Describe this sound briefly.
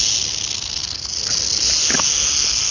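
Diamondback rattlesnake rattling its tail: a continuous high dry buzz.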